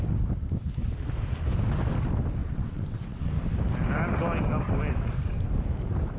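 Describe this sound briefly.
Gusty wind blowing hard across the microphone in a steady rumble, over choppy water washing around a sailing kayak.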